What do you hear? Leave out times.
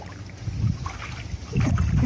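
Swimming-pool water sloshing and lapping around a person moving through it.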